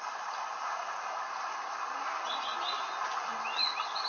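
Small birds chirping, a series of short, high, arched chirps starting about two seconds in, over a steady background hiss.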